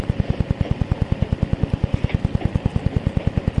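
A steady, rapid low thudding of about twelve pulses a second, a mechanical pulsing in the old sermon recording, heard in a pause with no clear speech.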